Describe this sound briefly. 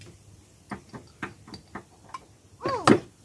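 Glass jars and their glass lids clinking and knocking as they are handled and set down on a table: a string of separate sharp clinks and taps.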